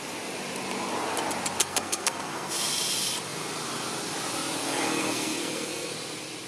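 A motor vehicle passing by, its running sound swelling over a few seconds and then fading. A few sharp clicks come about one and a half seconds in, followed by a brief hiss.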